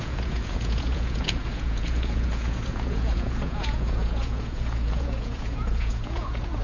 Train arrives at station, Tartu, Estonia